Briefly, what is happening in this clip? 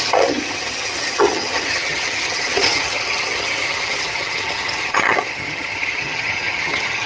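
Marinated beef pieces sizzling in hot oil with fried onions in a cooking pot while being stirred.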